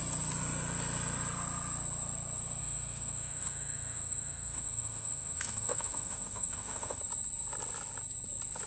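Plastic toy dump truck dragged on a string over dry leaves and cane litter: a low scraping rumble, then scattered clicks and rustles. Crickets trill steadily in the background.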